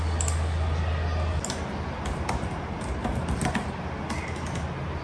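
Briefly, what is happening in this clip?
Typing on a laptop keyboard.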